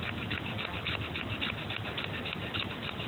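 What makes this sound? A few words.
fire starter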